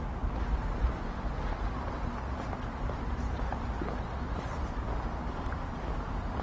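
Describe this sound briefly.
Outdoor pedestrian-area ambience over a steady low rumble: the murmur of people talking around.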